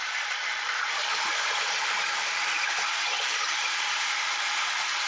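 Countertop blender running steadily, churning a smoothie of watermelon, banana, mint, Greek yogurt and ice into a liquid blend.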